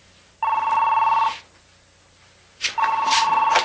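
Desk telephone ringing twice, each ring a trilling two-note tone lasting about a second, with a short pause between them.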